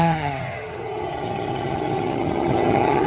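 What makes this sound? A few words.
chainsaw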